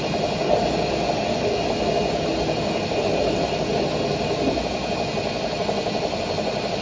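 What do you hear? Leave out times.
Metal lathe running steadily with its collet chuck spinning, as a tool bit turns and cuts off a short nickel stem.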